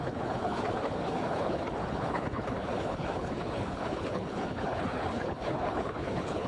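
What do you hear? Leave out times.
Steady running noise of a 15-inch-gauge steam train, heard from a carriage near the passing track: the wheels and carriages rumble and clatter without a break as the train runs through at speed behind the steam locomotive Black Prince.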